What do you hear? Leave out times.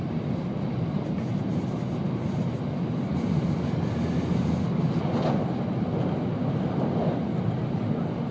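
Steady running noise of an N700-series Shinkansen at speed, heard inside the passenger car.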